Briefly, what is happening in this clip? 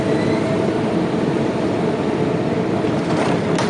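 SBB S-Bahn electric multiple-unit train pulling in.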